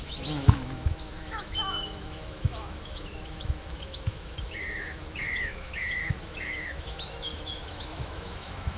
Piddle Valley School - Bees in the lavender garden
Bees buzzing around the lavender garden. Children playing and a road in the distance.
Recorded on an H4N zoom recorder and NTG2 microphone.
Sounds in Nature workshop run by Gabrielle Fry.
Dorset, UK, 15 July 2015, 16:30